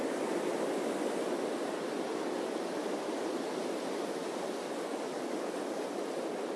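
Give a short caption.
Ocean surf breaking on a sandy beach: a continuous rush of water that swells and eases as successive waves break and wash up the shore.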